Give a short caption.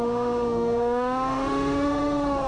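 Motorcycle engine running at high revs on the freeway, its pitch rising and falling gently and continuously as the throttle is worked.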